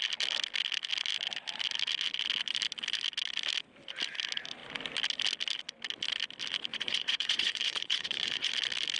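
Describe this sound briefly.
Mountain bike riding, heard from the bike.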